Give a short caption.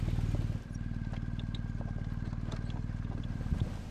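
BMW GS boxer-twin motorcycle engine running at low, steady revs as the bike rides slowly along a rough gravel track.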